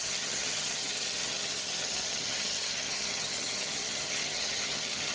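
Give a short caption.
CNC plasma cutter's arc hissing steadily as the torch cuts through a steel handsaw blade.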